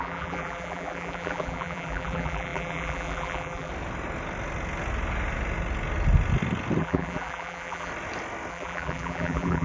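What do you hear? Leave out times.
Outdoor traffic noise: a vehicle's low rumble.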